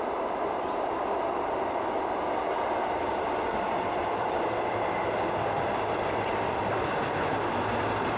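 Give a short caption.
DT1 diesel multiple unit approaching and passing close by, its rumble growing steadily louder.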